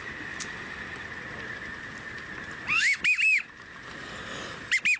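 Wigeon whistle: a rising whistled note that breaks into three quick high whistled notes. It comes twice, about three seconds in and again near the end, over a faint steady background hiss.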